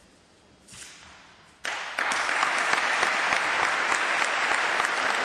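Audience applauding: a quiet pause breaks into sudden, loud, sustained clapping about one and a half seconds in.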